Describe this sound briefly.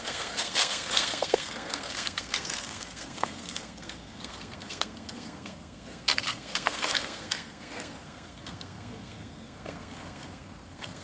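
Twigs and dry leaves rustling and crackling as a PVC pole with a hook is pushed up through a tree's branches, in two bursts.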